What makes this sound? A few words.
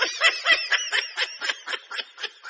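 laughter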